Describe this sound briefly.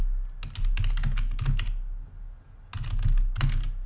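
Typing on a computer keyboard.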